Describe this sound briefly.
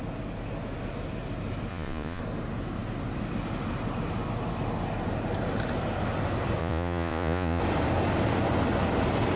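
Class 43 HST diesel power car hauling a train, approaching and passing close below.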